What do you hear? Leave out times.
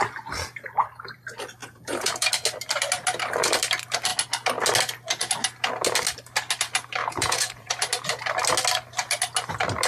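Water splashing and sloshing in quick, irregular splashes and knocks over a steady low hum.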